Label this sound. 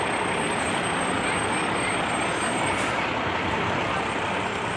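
fire engine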